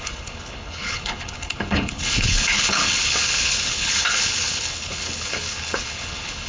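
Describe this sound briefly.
Meat sizzling in a hot smoker, with metal tongs and a spatula clinking and knocking against the grate and a glass baking dish as a smoked leg is lifted out. The knocks come irregularly.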